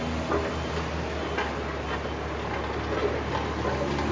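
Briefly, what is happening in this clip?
Road traffic: motor vehicles passing.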